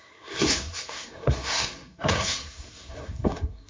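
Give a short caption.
Flat-pack furniture boards being handled and shifted about, with a string of irregular knocks, thuds and scrapes as the panels bump and slide against each other and the floor.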